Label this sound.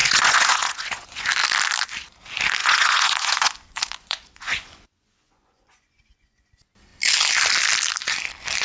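crispy slime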